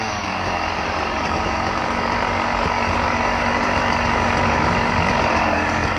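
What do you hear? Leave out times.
Dirt bike engine idling steadily.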